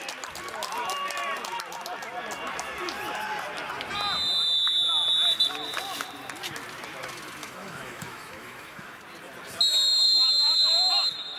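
Referee's whistle blown twice: a blast of about a second some four seconds in, then a longer, louder one about nine and a half seconds in, over players and spectators calling out across the pitch.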